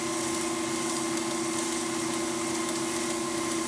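Electric stand mixer running steadily at speed 4, beating pound cake batter, with a constant motor hum.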